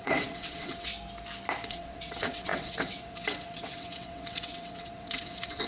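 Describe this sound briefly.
Stone pestle crushing and grinding fried green chillies, shallots, garlic and tomato in a stone mortar (cobek), with irregular scraping and squishing and several sharp stone-on-stone knocks.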